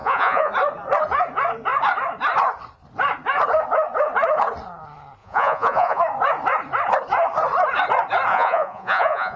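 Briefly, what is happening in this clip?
Dogs barking and yapping almost without a break as they scuffle.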